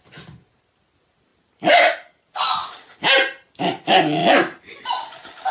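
A dog barking and growling at a talking-hamster toy in a string of short bursts, starting about one and a half seconds in; the first bark is the loudest.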